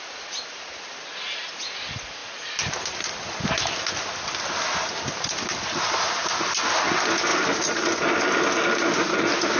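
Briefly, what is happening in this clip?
Wood fire crackling, with many sharp irregular snaps and pops over a soft hiss.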